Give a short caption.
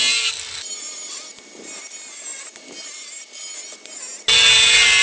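DeWALT DCG413 20V cordless brushless flathead angle grinder cutting through a steel pipe with a cut-off wheel.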